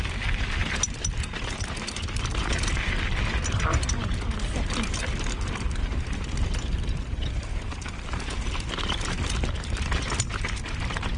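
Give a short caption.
Wind buffeting the camera's microphone with a steady low rumble as a mountain bike rolls along a dirt and gravel trail, with tyre crunch and frequent small rattling clicks from the bike over the bumps.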